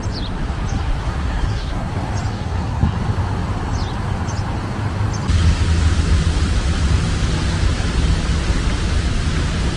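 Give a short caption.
Outdoor ambience: a steady low rumble.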